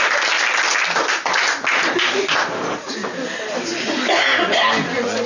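A small group applauding, the claps thinning out and stopping about two seconds in, followed by several voices talking; the sound cuts off abruptly at the very end.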